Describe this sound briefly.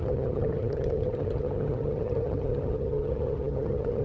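Wind rushing over a handlebar-mounted action camera's microphone, with road rumble from a road bike's tyres, as the bike rides at race speed in a pack. A loud, steady rush with a constant hum running through it.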